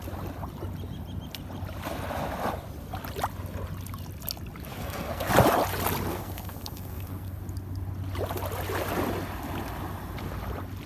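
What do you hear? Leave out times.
Small waves lapping onto a sandy beach in irregular surges, mixed with water sloshing and dripping as wet sand is scooped from a shallow water-filled hole.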